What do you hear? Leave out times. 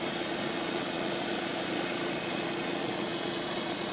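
Wood-Mizer LT15 Wide portable bandsaw mill running steadily, its band blade cutting lengthwise through a log.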